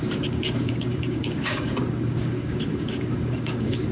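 Pen writing on paper: faint, irregular scratches and small taps of the strokes over a steady low hum.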